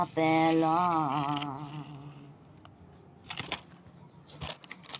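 A man sings the word "Wafello", holding the last note with a wavering vibrato. After a quieter stretch come a few short crisp crunches as he bites into a coconut creme wafer.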